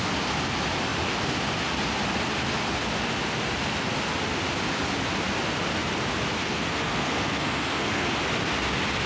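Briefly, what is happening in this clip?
Steady rush of white water from the cascades of Wahkeena Falls tumbling over rocks.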